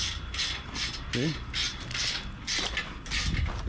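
Ratchet wrench clicking in quick, even strokes, about three a second, tightening the nuts on the carriage bolts of a chain link fence brace band.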